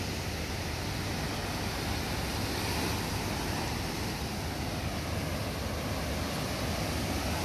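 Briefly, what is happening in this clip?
Steady wash of small surf breaking on a sandy beach, with wind rumbling on the microphone.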